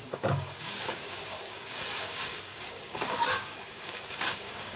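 Light kitchen clatter: a few short knocks of kitchenware over a faint steady hiss.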